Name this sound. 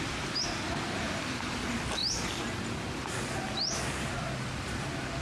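bird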